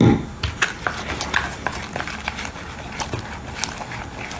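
A single thump just after the start, then scattered soft clicks and sticky squelches as slime is mixed and squeezed by hand in a bowl, just after borax activator has been added.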